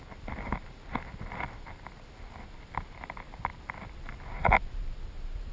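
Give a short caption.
Underwater stream sound heard through a submerged camera: scattered soft clicks and knocks.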